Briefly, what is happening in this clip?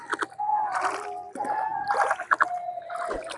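Water splashing and sloshing in irregular bursts as rice seedlings are pushed by hand into a flooded paddy, with women's voices faintly underneath.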